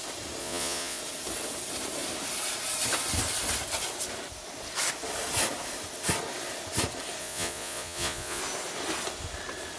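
Snow pusher sliding and crunching through deep, packed snow: irregular short scrapes over a steady hiss.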